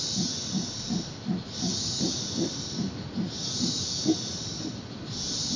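Rainforest insect chorus, faint, pulsing in long waves of high hiss about every two seconds. Soft, rapid low pulses run underneath.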